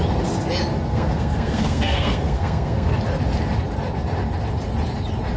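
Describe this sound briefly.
Intercity bus engine and road noise heard from inside the cab while the bus drives along.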